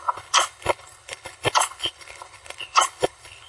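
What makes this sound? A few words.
kissing sound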